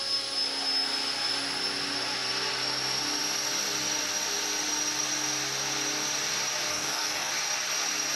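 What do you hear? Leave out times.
Align T-Rex 600 RC helicopter flying.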